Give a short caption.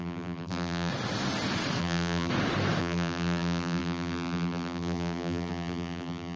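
Road traffic on a rain-wet street: a steady wash of vehicle engines and tyre noise.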